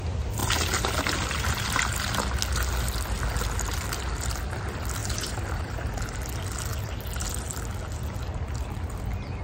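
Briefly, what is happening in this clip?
Liquid poured from a glass jar through a metal mesh strainer and funnel into a plastic bottle.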